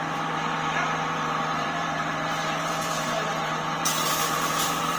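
Maize-crushing mill driven by a 10 hp electric motor, running steadily with a continuous hum and whine. About four seconds in, a harsh hissing rattle joins as maize is poured into the hopper and the grain starts being crushed.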